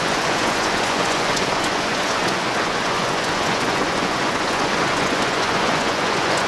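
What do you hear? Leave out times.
Heavy rain falling on a canvas wall tent, heard from inside as a loud, steady hiss, with a few brief low thuds.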